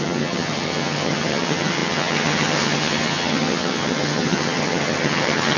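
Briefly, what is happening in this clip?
Small sea waves breaking and washing up a sandy beach in a steady surf wash, with wind buffeting the microphone at times.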